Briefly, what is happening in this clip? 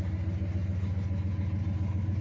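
A 1995 Dodge Ram 2500 pickup's engine idling steadily, heard close to the tailpipe.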